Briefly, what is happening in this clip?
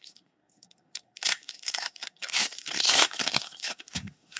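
Plastic trading-card wrappers being torn open and crinkled by hand, in two long runs of crackling with a quieter lull between them.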